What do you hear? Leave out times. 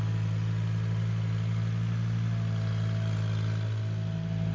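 Ventrac 4500Z compact tractor's engine running steadily as the machine is driven, with the KC220 stump grinder attachment mounted on the front.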